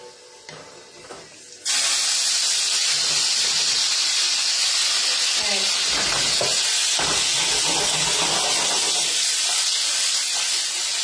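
Wet ravioli going into a hot frying pan of browned pancetta, setting off a loud, steady sizzle that starts suddenly about one and a half seconds in. A few sharp knocks of a utensil against the pan come partway through.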